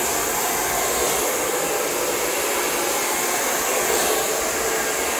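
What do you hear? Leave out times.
Nova NHP 8220 hair dryer running steadily on hair: an even rush of blown air with a high hiss.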